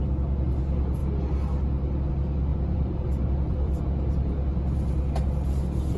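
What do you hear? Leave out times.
Steady low hum and rumble inside a Yui Rail monorail car, even throughout with no sudden sounds.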